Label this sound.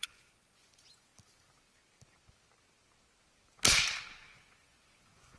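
shotgun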